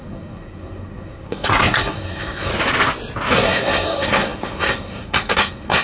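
Objects being handled on a work table: a sharp knock about one and a half seconds in, then rustling and scraping, then a few quick clicks near the end.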